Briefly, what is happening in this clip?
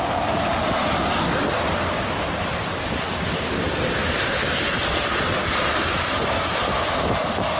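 Freight train of tank cars rolling past below, steel wheels on rail making a steady rumble with scattered clicks over the rail joints.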